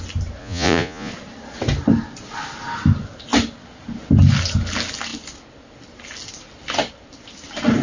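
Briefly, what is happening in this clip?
Wet mud squelching and slapping as handfuls are pressed into place, with irregular soft knocks as blocks are set down around the base of a clay stove.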